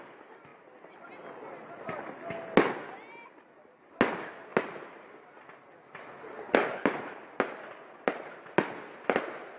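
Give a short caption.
Fireworks display: a long series of sharp bangs from shells bursting overhead, each with a short echoing tail.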